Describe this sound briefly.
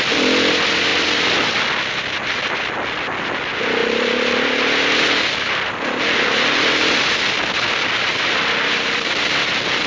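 Enduro motorcycle engine ridden hard, its revs rising and falling again and again as the throttle is worked, over a steady rush of noise.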